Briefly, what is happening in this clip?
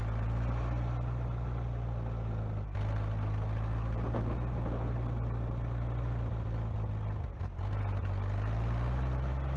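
The 1956 Jeep CJ5's Hurricane four-cylinder engine running under load as the Jeep is driven, its pitch rising and falling with the throttle.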